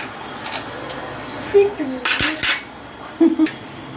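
Steel ladle clinking against an aluminium kadai and steel vessels: about six sharp metallic clinks, the loudest two close together a little past halfway, with short ringing tones between them.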